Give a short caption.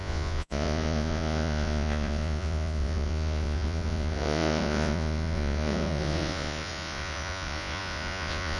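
John Deere 310SG backhoe's 4045T four-cylinder turbo diesel running.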